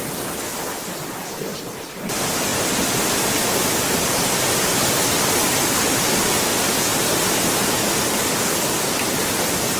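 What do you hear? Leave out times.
Steady rushing noise, like heavy rain or falling water, used as the masking sound of a subliminal-affirmation track.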